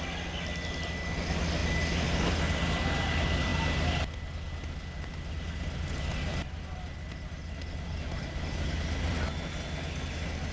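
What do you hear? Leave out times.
Fire engine's engine running, a steady low hum with a thin high whine above it and a hiss of noise.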